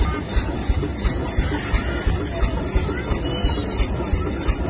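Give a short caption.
Steam traction engine running under belt load, its exhaust beating in a steady, quick rhythm with a hiss of steam.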